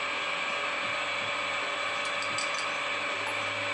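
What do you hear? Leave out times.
Geared-head bench drill press running steadily, its motor and gearbox giving a constant whine of several steady tones, while it drills bolts for safety-wire tethering.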